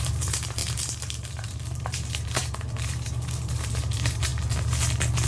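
Packaging being handled and opened: a dense run of crinkling and small clicks over a steady low hum.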